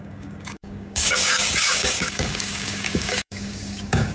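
A spoon scrapes faintly in a tub of soft wild garlic butter. From about a second in, hot fat sizzles and spits loudly in a pan. Near the end a quieter crackle goes on, with one sharp knock about three and a half seconds in.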